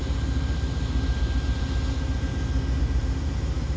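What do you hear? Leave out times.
VIA Rail GE P42DC diesel-electric locomotive running close by, a steady low engine rumble with a constant droning hum.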